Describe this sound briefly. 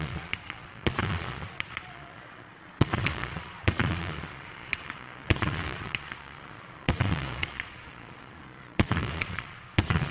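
Fireworks display.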